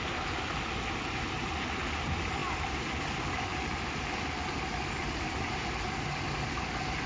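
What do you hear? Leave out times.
An ornamental fountain's water jets splashing steadily into its stone basin.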